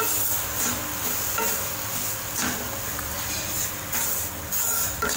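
Spatula scraping and tapping against a non-stick kadai while stirring dry moong dal powder with jaggery, in soft, irregular strokes about once a second.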